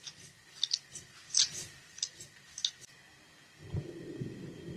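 A few faint light clicks as sugar is spooned from a plastic cup into milk in a pan, then, from about four seconds in, a wooden spatula stirring the milk in a nonstick pan with a soft, steady swishing.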